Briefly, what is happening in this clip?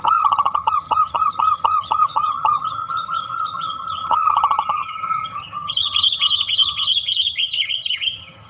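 Zebra dove (perkutut) cooing.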